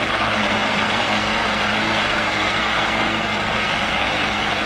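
Tiller-steered outboard motor running steadily at trolling speed, a low hum under a steady hiss.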